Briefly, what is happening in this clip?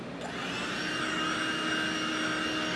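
Handheld vacuum cleaner running over a leather armchair, its motor whine switched off and on.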